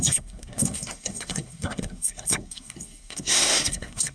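Piglets scuffling about on straw bedding: an irregular patter of small hooves and light clicks, with a longer rustle of straw just before three and a half seconds in.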